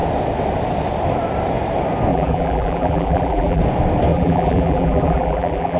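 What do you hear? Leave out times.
Wind buffeting a camera's microphone hung high on a crane's hook block: a steady rumble with irregular gusty swells, and a faint steady tone above it.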